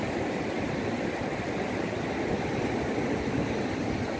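Steady rush of turbulent water churning through a tidal sluice gate. One gate leaf is broken and will not close, so the rising tide pours through unchecked.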